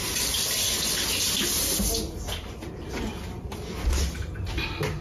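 Kitchen sink tap running for about two and a half seconds while hands are washed under it, then stopping. A couple of light knocks follow near the end.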